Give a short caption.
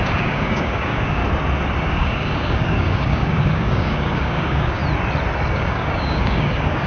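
Boeing 737 taxiing with its twin turbofan engines at idle: a steady rushing hum.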